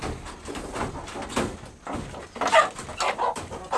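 A few short animal calls, the loudest about two thirds of the way in.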